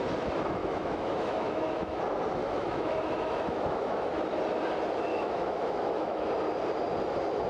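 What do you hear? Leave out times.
Taipei Metro train running into an underground station and braking along the platform: a steady rumble of wheels on track.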